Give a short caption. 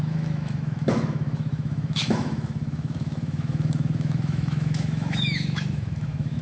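A steady low mechanical hum like a motor running.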